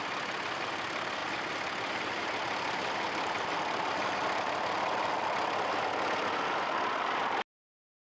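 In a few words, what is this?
tractor engine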